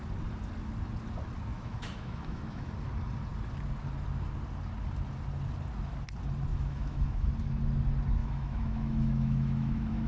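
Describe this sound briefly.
Steady low rumble of a motor vehicle engine.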